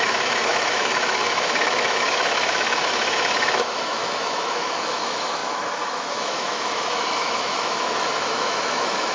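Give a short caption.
Axminster AW405FS scroll saw running steadily, its blade cutting small pieces of 8 mm plywood.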